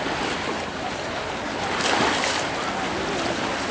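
Small sea waves washing in over the shallows at the shoreline: a steady hiss with a louder surge about two seconds in.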